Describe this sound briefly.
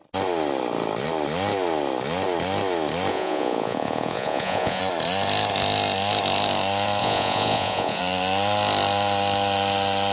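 Stihl MS 381 two-stroke chainsaw ripping lengthwise down through a large red meranti log.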